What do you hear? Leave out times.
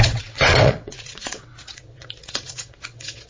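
Foil wrapper of a 1995 Fleer Ultra baseball card pack being cut with scissors and torn open, crinkling and tearing in irregular bursts.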